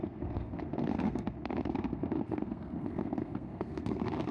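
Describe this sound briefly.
Aerial fireworks display going off in a loud, dense, continuous barrage of bangs and crackles.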